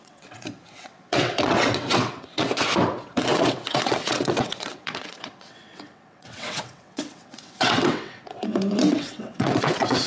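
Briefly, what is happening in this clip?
Plastic bags of wrapped hard candies crinkling as they are handled and packed into a wooden drawer, in long stretches with short pauses.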